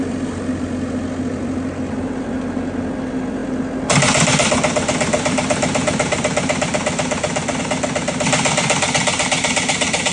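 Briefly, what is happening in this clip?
Tractor engine running steadily, driving a rope-type tree shaker (Kadıoğlu Vibrope Master) strapped to a walnut tree.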